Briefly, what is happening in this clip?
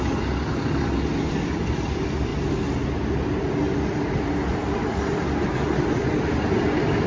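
NSW TrainLink Xplorer diesel railcar set arriving at the platform, its diesel engines running with a steady low hum.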